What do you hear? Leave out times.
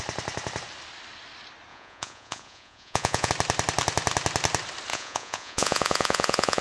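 Small-arms fire.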